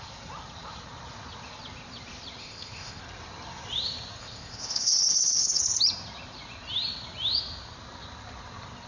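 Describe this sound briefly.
Birds calling: short rising chirps repeated at irregular intervals, and two longer rising buzzy calls, over a faint outdoor background.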